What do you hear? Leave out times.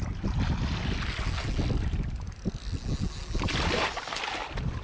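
Wind buffeting the microphone in a low, steady rumble, with sea water washing against a kayak's hull.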